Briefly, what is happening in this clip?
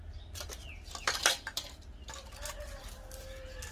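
Long-nose pliers working a metal gas-stove part.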